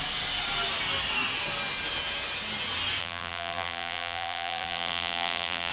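Corded angle grinder with a thin cut-off disc cutting through stainless steel square tube, a harsh high hiss of disc on metal. About three seconds in the cutting noise drops and the motor's whine shows through, then the disc bites again near the end.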